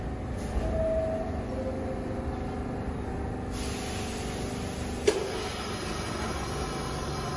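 New York City subway train rolling to a stop at a station platform, its wheels and motors rumbling with faint brake squeal. About halfway through a steady air hiss starts, the air brakes venting as the train halts. A sharp single clack follows a second or so later.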